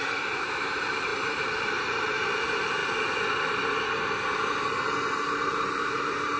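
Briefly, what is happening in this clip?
Handheld electric heat gun running steadily, its fan blowing a hot-air rush over the knifeless tape to seat it fully on the headlight.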